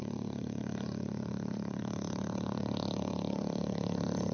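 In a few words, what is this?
longtail boat engine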